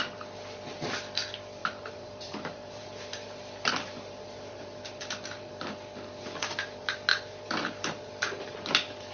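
Light, irregular clicks and taps of small plastic toy kitchenware: a plastic spoon tapping and scraping in a plastic cup while pretend ice cream is scooped, the louder taps scattered a second or so apart.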